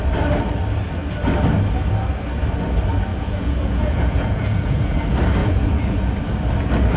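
Narrow-gauge (762 mm) electric train running, heard from inside the cab: a steady low rumble from the wheels and running gear, with a few knocks as the wheels cross rail joints.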